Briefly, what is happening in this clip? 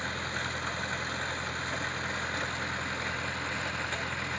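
Mahindra farm tractor's diesel engine running steadily while it pulls and powers a Redlands mini round baler through paddy straw.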